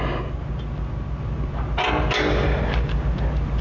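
Torque wrench tightening a stainless steel bull-bar fastener: one sharp metallic click about halfway through, with a short ring after it, over a low steady shop hum.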